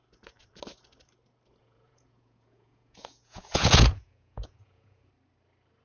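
Handling noise from the recording phone: a few sharp clicks and knocks, then a loud scraping rustle about three and a half seconds in as the microphone is rubbed and covered, and one last click.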